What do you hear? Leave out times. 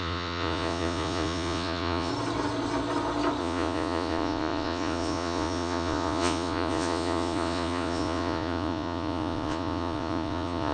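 Sound module of a hydraulic RC excavator playing its track sound.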